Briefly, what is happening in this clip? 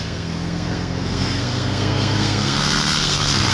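Huansong 350 quad bike's engine running under throttle while the quad is held up in a wheelie, its pitch rising and falling as the rider works the throttle.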